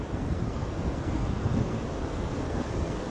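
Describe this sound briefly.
Rushing white water of a river weir's rapids, heard from a kayak, with wind on the microphone.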